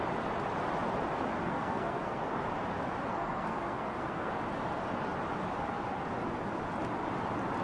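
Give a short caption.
Airliner jet engines running with a steady, even roar that holds its pitch throughout.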